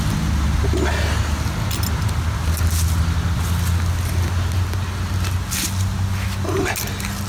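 A steady low vehicle-engine hum, with a few faint scrapes and clicks of a hand digger working gravelly soil.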